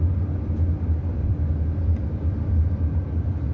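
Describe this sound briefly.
City bus riding along, heard from on board: a steady low engine rumble and road noise, with a faint whine that rises and falls and a few brief clicks.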